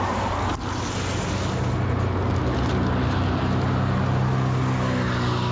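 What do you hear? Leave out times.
Road traffic passing close by, heard from an electric scooter riding along a roadside sidewalk, over a steady rush of wind on the microphone.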